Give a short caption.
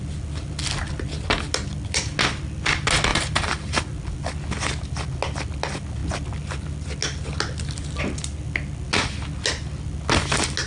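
Fidget toys being handled and put down on a paper sheet.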